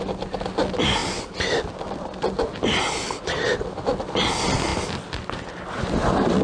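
A cloth shop rag and a gloved hand rubbing and rustling against a newly fitted oil filter and the engine casing, with scattered small clicks and knocks.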